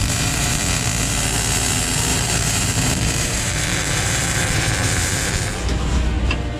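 MIG welder arc crackling steadily as a steel pedal mounting bracket is welded to a truck's firewall. The arc stops about five and a half seconds in, followed by a few light metal clicks.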